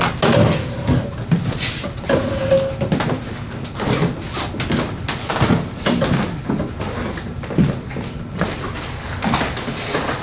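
A chair pushed back with a loud knock and a short creak as someone stands up, then footsteps and small knocks across a wooden floor.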